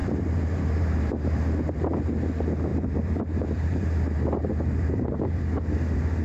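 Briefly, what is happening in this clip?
Steady low drone of a boat's engine, with wind gusting on the microphone and water washing along the hull.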